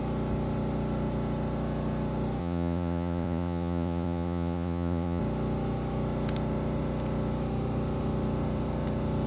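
Steady machine hum of a running motor, even in level throughout.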